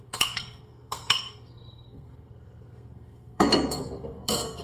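A metal spoon clinks against a stainless steel mixing bowl three times, with a short metallic ring after the strikes. About three seconds in comes a louder, quick clatter of knocks.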